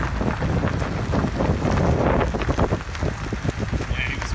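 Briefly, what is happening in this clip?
Vehicle driving on a gravel road, heard from inside the cabin.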